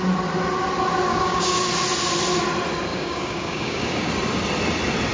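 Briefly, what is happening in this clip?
ÖBB freight train approaching and passing.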